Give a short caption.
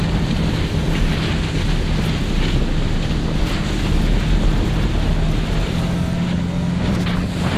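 Boat outboard motor running steadily at speed, a constant engine hum under heavy wind buffeting on the microphone and water rushing past the hull.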